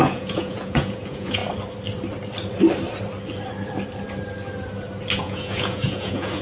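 Eating sounds of people eating Manipuri food by hand: wet chewing, lip smacks and mouth clicks, with a few light taps of fingers against plates. Short scattered smacks, the loudest about three seconds in and again near five seconds.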